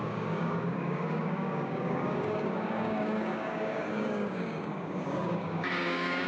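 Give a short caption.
Several banger racing cars' engines running and revving together, their pitches rising and falling as they circle.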